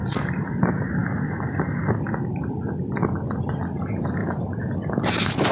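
A sharp click of a long-neck utility lighter being triggered about a third of a second in, with a softer knock just after. A brief loud burst of noise follows near the end.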